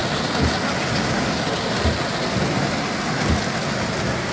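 Heavy rain pelting a car's roof and windshield, heard from inside the cabin. Low thumps come about every second and a half, from the windshield wipers sweeping.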